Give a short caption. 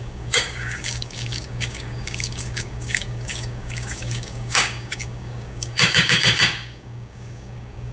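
Metal spoon clinking against a glass mixing bowl while stirring chicken salad. There are a few separate clinks.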